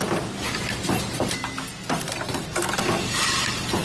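Automatic ultrasonic ear-loop mask welding machine running: a steady low hum under rapid, irregular mechanical clicks and clacks from its moving parts.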